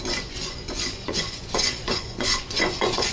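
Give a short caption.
A spatula stirring and scraping whole panch phoron seeds and dried red chillies around a dry non-stick frying pan, in quick repeated strokes. The seeds crackle as they toast.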